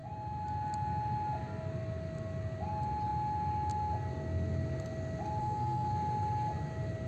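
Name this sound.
level crossing alarm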